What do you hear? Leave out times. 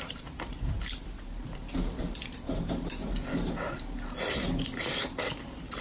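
Close-miked mouth sounds of eating spicy braised fish with chopsticks: wet chewing, lip-smacks and slurps.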